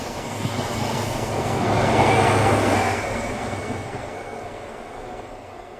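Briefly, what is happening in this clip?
A CrossCountry HST (InterCity 125) passes through the station at speed.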